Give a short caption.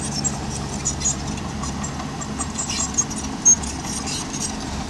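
Small bulldozer's engine running steadily.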